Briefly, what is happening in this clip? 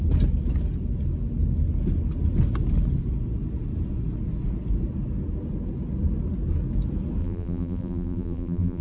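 Car driving, a steady low rumble of engine and road noise with scattered light clicks and rattles.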